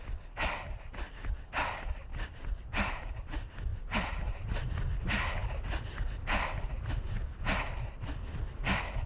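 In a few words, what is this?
running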